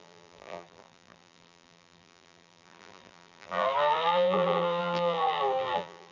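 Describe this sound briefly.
Recorded moose calls played back.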